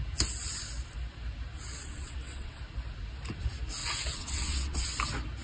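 Fingers peeling a washi sticker strip and rubbing it down onto a paper planner page: soft papery rubs and slides, several in a row, the longest near the end.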